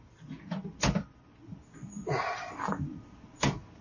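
Two sharp clicks about two and a half seconds apart, with faint handling noise between, as a stiff hose fitting and pressure gauge on an RV water filter housing are worked by hand.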